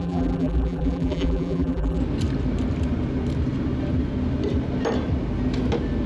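Tableware clinking at a meal: bowls, spoons and clam shells knocking, a few short clicks over a steady background hum, with the loudest clink about five seconds in.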